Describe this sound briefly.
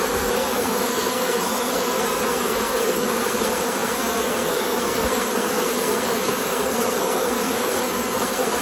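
Honeybees buzzing over an opened hive box: a steady hum.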